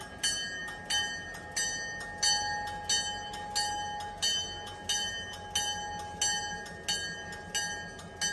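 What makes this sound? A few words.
locomotive bell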